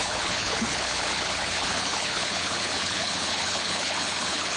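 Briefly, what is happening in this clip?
Steady rush of flowing water.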